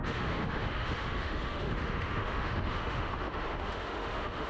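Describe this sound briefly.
Wind buffeting the microphone of a camera on a moving electric scooter: a loud, steady rushing noise.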